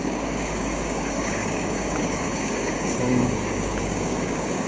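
Steady rushing noise of an aquarium room's water circulation: water streaming into the breeding tanks and the filtration pumps running, with a low hum underneath.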